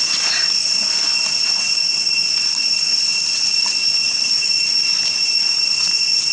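Steady, high-pitched insect chorus holding two constant tones, with a few faint ticks over it.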